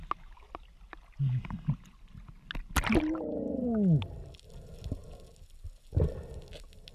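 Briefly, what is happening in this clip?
Muffled underwater sound picked up through a diving camera: bubbles gurgling and water moving in irregular bursts.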